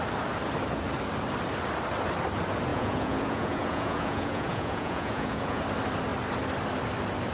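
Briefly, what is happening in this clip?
Wind rushing over the microphone and tyre noise on gravel from a Can-Am Outlander XMR 1000 ATV riding at speed, its V-twin engine running steadily underneath with small rises and falls in pitch.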